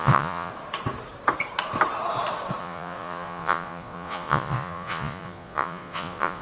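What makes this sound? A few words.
table tennis ball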